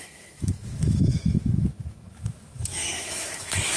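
Soft, irregular low scuffs and rustles of someone shifting on rock and handling the camera, lasting about two seconds, followed by a couple of faint clicks near the end.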